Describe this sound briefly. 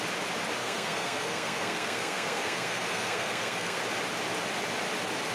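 Heavy rain pouring steadily, an even, unbroken hiss of a downpour.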